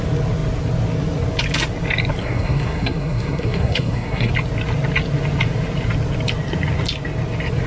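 Close-miked eating of a sauce-dipped king crab leg: scattered wet clicks and smacks of sucking and chewing the crab meat, over a steady low hum.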